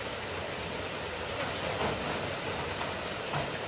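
Small waterfall rushing steadily into a river pool, with a short knock near the end.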